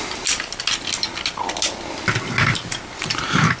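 Plastic parts of a Transformers Sentinel Prime toy figure clicking and knocking as they are handled and moved into place: a few sharp clicks spaced unevenly, the sharpest about half a second in.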